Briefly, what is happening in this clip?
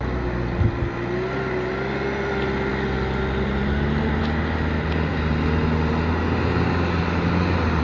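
Kubota M6040SU tractor's four-cylinder diesel engine running steadily under load as it drags a rotary tiller through flooded paddy mud.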